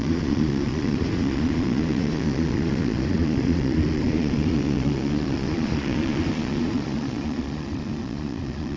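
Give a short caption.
Ocean surf breaking and washing up the beach as a steady rushing noise, mixed with wind on the microphone.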